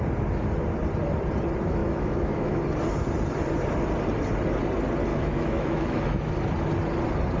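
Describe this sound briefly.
Road traffic passing close by.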